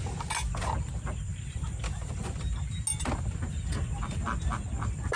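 A few sharp clinks and knocks as a metal spatula and wok are handled on a clay stove, the loudest clink near the end, over a steady low rumble.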